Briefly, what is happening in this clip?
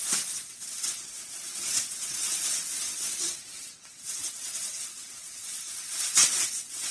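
Tissue paper rustling and crinkling as gifts are unwrapped.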